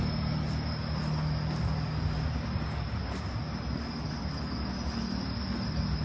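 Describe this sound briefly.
City street traffic: a vehicle passes close by.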